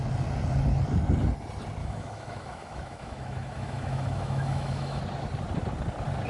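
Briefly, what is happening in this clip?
2017 Freightliner Cascadia semi tractor's diesel engine running low.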